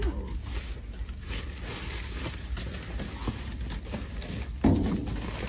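Clear plastic bags and packaging crinkling and rustling as a hand rummages through a dumpster's contents, with one louder short burst about five seconds in.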